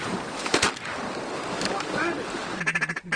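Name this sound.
shotgun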